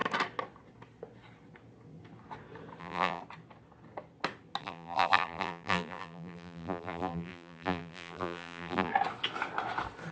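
Irregular light clicks, taps and rustles of small plastic parts being handled and fitted together.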